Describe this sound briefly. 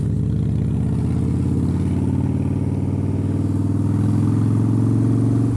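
Harley-Davidson Dyna's V-twin engine pulling the bike along, its note rising slowly as it gathers speed.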